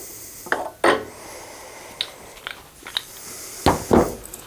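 Hand pipe-threading die being unscrewed and lifted off a freshly cut steel pipe thread, giving a scatter of small metallic clicks and knocks. The two loudest knocks come close together near the end.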